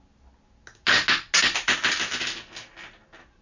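A short sharp hit, then about a second later a loud crunching crack that breaks up and fades over about a second and a half: two plastic pen barrels snapping in half under a hand chop.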